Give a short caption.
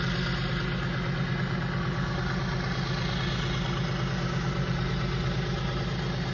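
GE ES44AC diesel-electric locomotive engine running as the train approaches slowly: a steady low drone that grows gradually louder.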